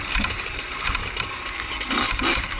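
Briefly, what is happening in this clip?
Yamaha YZ85 two-stroke dirt bike engine revving up and down as the bike is ridden over a rough dirt trail, with wind rumbling on the helmet camera's microphone and knocks from the bumps.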